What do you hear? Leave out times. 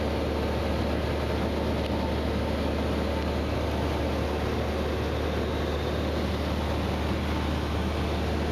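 Steady drone of a light piston airplane's engine and propeller heard inside the cockpit during a descent, with faint steady tones humming above the low rumble.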